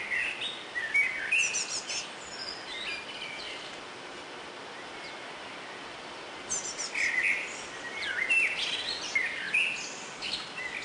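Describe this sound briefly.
Small songbirds chirping and calling in short, scattered bursts, with a few sharp clicks among them.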